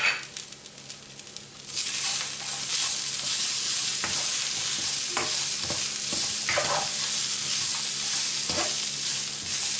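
Kale, raisins and garlic sizzling in a wok while a spatula stirs and tosses them. The sizzle jumps louder about one and a half seconds in, once the stirring begins. The spatula scrapes and knocks against the pan several times.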